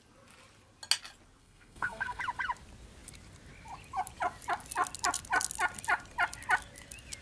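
Farmyard fowl calling: a short rattling call of quick pulses, then a long run of evenly repeated calls, about four a second. A single sharp click comes just before, about half a second in.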